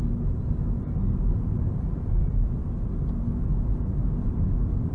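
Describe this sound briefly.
Car driving, heard from inside the cabin: a steady low rumble of engine and road noise with small swells in level.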